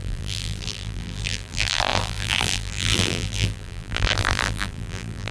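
A page of a large paper picture book being turned: a few soft paper rustles and crinkles, loudest about one and a half seconds in and again about four seconds in.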